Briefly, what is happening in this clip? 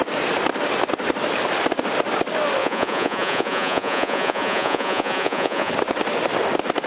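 Ground-launched fireworks going off in a continuous, loud, dense crackle of countless rapid small pops over a steady hiss, with no break.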